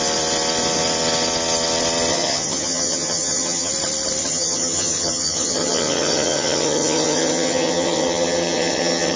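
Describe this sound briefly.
100cc two-stroke bicycle engine kit running under way on a motorized bicycle.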